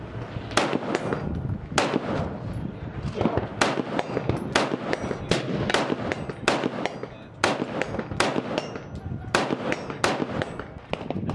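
AR-15-style rifle with a muzzle brake fired in quick semi-automatic strings, sharp cracks about one to two a second with brief ringing after each.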